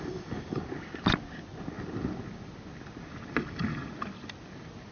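A sharp knock against the kayak about a second in and a softer one a couple of seconds later, with faint handling noise between, as a hooked bass is played alongside the kayak.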